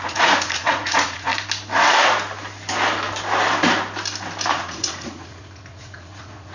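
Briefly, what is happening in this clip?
Cat eating from a plastic food bowl.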